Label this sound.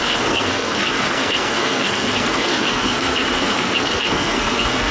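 stream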